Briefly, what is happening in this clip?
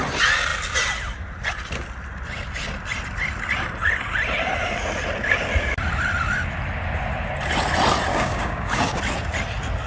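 Arrma Kraton 6S RC trucks driving on loose dirt: their brushless electric motors give short high whines as the throttle is blipped, with tyres scrabbling and small knocks, over a steady low background rumble.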